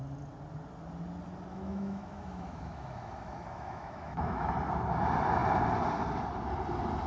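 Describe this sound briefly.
Dodge Challenger 392's 6.4-litre HEMI V8 accelerating hard, its engine note climbing in pitch.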